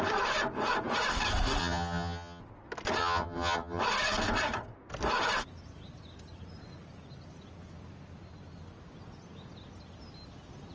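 Car engine being cranked with the ignition key in three attempts, one after another, which stop abruptly about five seconds in. After that only a faint steady background hiss.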